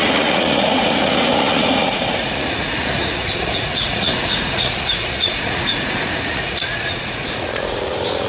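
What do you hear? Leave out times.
Evening forest ambience: a steady rushing background.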